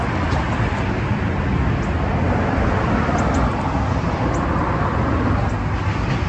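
Steady background hum of city traffic, with no distinct single event standing out.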